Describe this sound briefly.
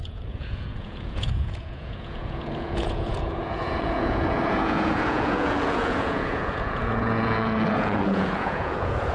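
Wind rumbling on the microphone of a moving bicycle.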